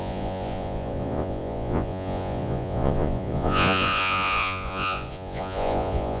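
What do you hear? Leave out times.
A car driving, with engine and road noise heard from inside the cabin.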